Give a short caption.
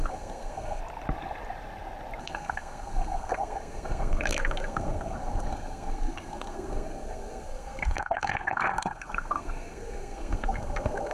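Fast river current heard underwater: a steady, muffled rush and gurgle of water and bubbles, with scattered sharp clicks and knocks.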